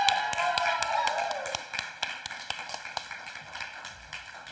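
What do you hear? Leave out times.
Small group clapping and cheering at a baptism by immersion.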